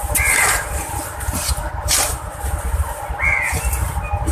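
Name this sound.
crow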